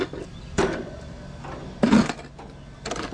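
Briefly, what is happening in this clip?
Hollow plastic knocks and clatter from a wet/dry shop vacuum being handled.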